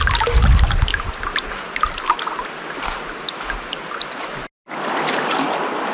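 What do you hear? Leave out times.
River water trickling and splashing.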